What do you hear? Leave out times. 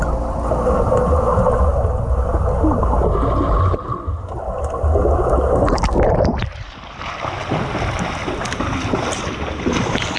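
Swimming-pool water heard by a camera held under the surface: a loud, muffled rumble of moving water with scattered clicks and bubbles.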